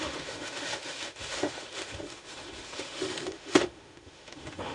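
Rustling and handling of packaging, with one sharp click about three-quarters of the way through.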